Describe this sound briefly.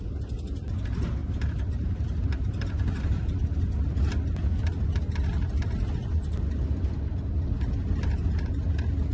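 Steady low rumble of a bus's engine and road noise heard from inside the passenger cabin, with faint clicks here and there.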